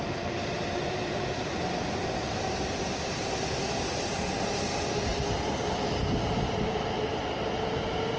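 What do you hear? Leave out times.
E7 series Shinkansen train pulling away from the platform: the whine of its traction motors rises steadily in pitch as it gathers speed, over a rumble of wheels on rail that grows louder.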